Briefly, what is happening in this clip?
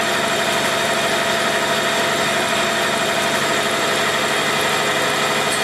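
Abene VHF-3 milling machine face-milling a metal block with an indexable face mill fitted with round Seco RPHT 1204 inserts, turning at 720 rpm, 2 mm deep and feeding at 1000 mm/min under about 2.7 kW of spindle load: a steady, loud cutting noise over the spindle drive.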